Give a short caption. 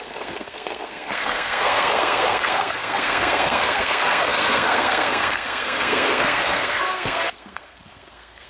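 Snow crunching and scraping as plastic toy trucks are dragged and pushed through it, with small knocks and bumps.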